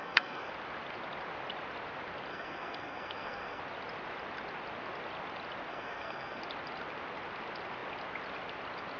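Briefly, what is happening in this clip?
Creek water running steadily, picked up by a trail camera's microphone.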